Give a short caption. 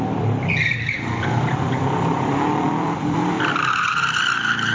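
Subaru Impreza rally car's flat-four engine revving hard, its pitch climbing and falling again and again through gear changes and braking, with tyres squealing through the turns.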